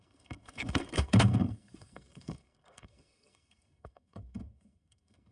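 Bottles and plastic containers being moved around on refrigerator shelves: a run of knocks and rattles with one heavier thump about a second in, then a couple of lighter knocks a few seconds later.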